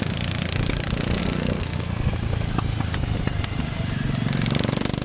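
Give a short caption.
A 13 hp go-kart engine running hard, heard from on board the kart.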